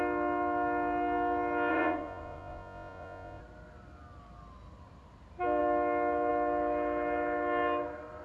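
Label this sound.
train horn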